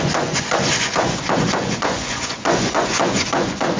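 Chalk tapping and scraping on a blackboard as words are written: an irregular run of sharp clicks, about three or four a second.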